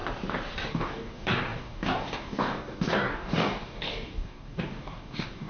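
Footsteps of people walking across a hardwood floor: a string of irregular knocks, about two a second.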